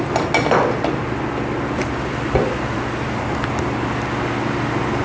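Light metallic clicks and taps as screws and small parts are fitted back into an industrial sewing machine's needle plate area, with one sharp click about two and a half seconds in, over a steady low hum.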